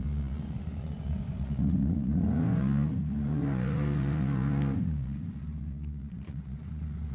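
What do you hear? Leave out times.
Mud ATV's engine revving hard while its tires spin and churn in deep mud: the machine is bottomed out and stuck.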